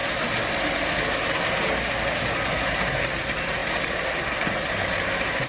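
Heavy diesel machinery running steadily as an excavator loads a concrete mixer truck, the engines of truck and excavator together. It cuts off abruptly shortly before the end.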